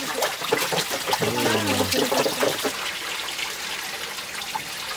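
Spring water running from a pipe spout and splashing into a stone basin: a steady trickle and splash.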